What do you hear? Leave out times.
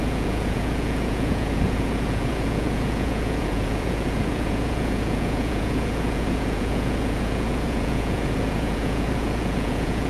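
Steady low rumble with a constant hiss, with no distinct calls or impacts.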